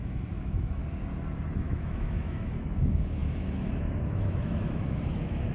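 Street traffic with motor scooters and tuk-tuks driving past: a steady low rumble of engines and tyres, growing a little louder about three and a half seconds in as a scooter passes close.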